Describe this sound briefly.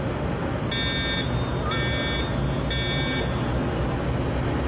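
A fire alarm sounding three high beeps.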